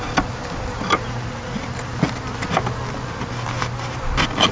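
Honeybees buzzing steadily around a top bar hive, with a series of sharp wooden clicks and knocks as the cedar top bars and a spacer are set and pressed into place, two of them close together near the end.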